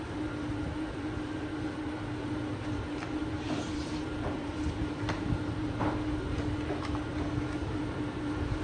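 Whiteboard marker scratching and squeaking in short strokes as words are written, over a steady low hum and rumble of room noise.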